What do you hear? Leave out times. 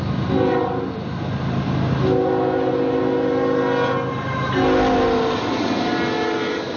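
Diesel locomotive horn sounding a chord of several notes in long and short blasts over the low rumble of the passing train.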